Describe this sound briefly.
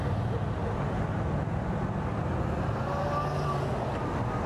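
Motorcade vehicles, black Chevrolet Suburbans and a Chevrolet Express van, driving past one after another: engine drone and tyre noise on the road.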